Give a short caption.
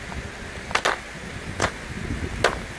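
Jiffy Pop popcorn kernels popping one at a time in a foil pan heated on hot lava rock.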